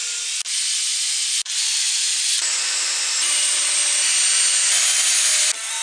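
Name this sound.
drill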